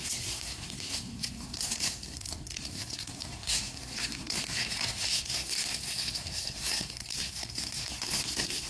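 Plastic bubble wrap crinkling and rustling as it is pulled and cut open with scissors, with a run of sharp crackles and snaps.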